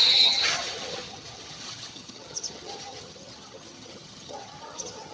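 A flock of domestic geese grazing, with soft, low calls now and then. A breathy hiss is the loudest thing, cutting off about half a second in.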